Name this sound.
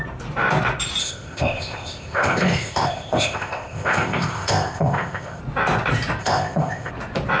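weight machine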